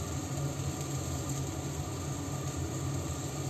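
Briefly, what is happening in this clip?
Minced garlic and lemon slices sizzling steadily in a little oil in a nonstick frying pan, over a constant low hum.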